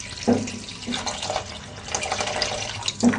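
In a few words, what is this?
pouring water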